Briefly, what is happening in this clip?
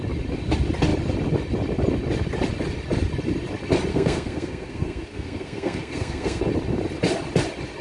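A moving passenger train heard from on board, with the wheels clattering steadily over the rail joints under a continuous rumble.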